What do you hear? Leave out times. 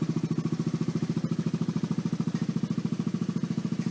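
2007 Yamaha Maxam 250 cc single-cylinder scooter engine idling steadily through an aftermarket muffler.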